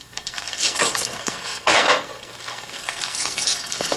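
Plate and mug clinking on a serving tray, with small clicks and rattles of metal, and a short, louder clatter about two seconds in.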